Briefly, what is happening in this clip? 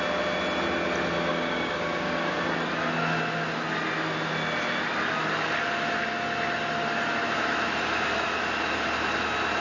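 A 2010 Dodge 5500 bucket truck running with its PTO hydraulic pump engaged while the ETI aerial boom is operated. It makes a steady engine and pump hum whose pitch swells and falls a few times as the boom moves.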